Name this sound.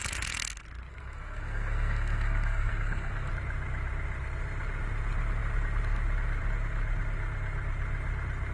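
aircraft engine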